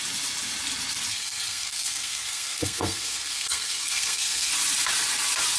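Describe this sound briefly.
Marinated chicken liver sizzling in oil in a stainless steel pot as a metal spoon stirs it. The spoon clinks against the pot now and then.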